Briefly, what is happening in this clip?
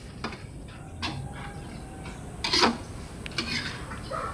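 A metal spatula scraping and knocking against an aluminium wok as greens are stir-fried.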